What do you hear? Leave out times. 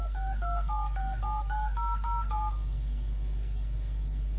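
Cordless phone on speaker.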